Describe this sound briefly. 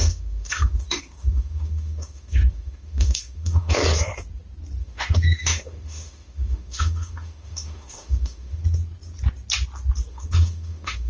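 A person chewing and biting a mouthful of bakso (beef meatball soup), with irregular short smacks and crunches.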